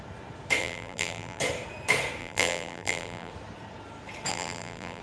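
A run of sharp knocks, six about half a second apart, then a seventh about a second and a half later that rings briefly.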